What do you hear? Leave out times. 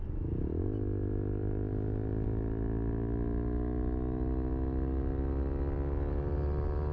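Motorcycle engine under way, heard from the rider's seat.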